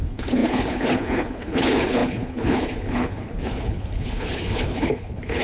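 Ice crunching and scraping in an esky of iced blue swimmer crabs as a hand rummages through it, in a run of uneven rustling bursts.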